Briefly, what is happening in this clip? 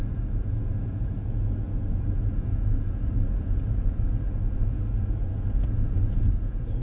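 Steady low rumble of a moving car's engine and tyres, heard from inside the cabin while driving at a constant speed.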